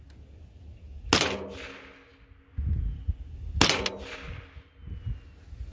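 Two single shots from a GSG-16 .22 LR rifle, about two and a half seconds apart, each followed by a short ringing echo. These are sighting-in shots after a scope adjustment.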